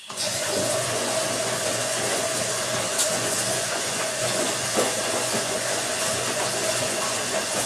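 Automatic washing machine starting up, then running steadily: a rushing hiss over a low hum and a steady mid-pitched whine, with an occasional light knock.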